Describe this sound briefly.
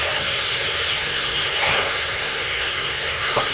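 Robert Dollar Co. No. 3 steam locomotive standing and hissing steam.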